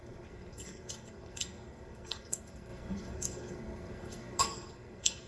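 Close mouth sounds of someone eating oat fufu with okra soup by hand: faint wet clicks and chewing, with two louder sharp clicks in the last two seconds.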